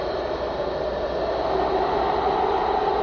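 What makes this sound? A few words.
ambient drone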